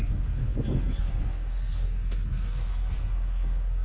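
Wind buffeting the microphone in an open field, a steady low rumble.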